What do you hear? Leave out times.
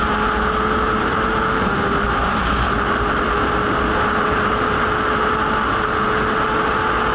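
Inline-four sport bike engine running steadily at highway speed under loud wind rush.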